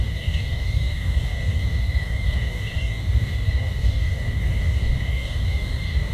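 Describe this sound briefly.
Insects singing in a steady high drone.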